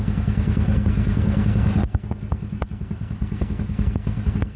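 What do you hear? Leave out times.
Honda XR250 Tornado's freshly rebuilt single-cylinder four-stroke engine running, revved up now and then, on what is its first start after the rebuild.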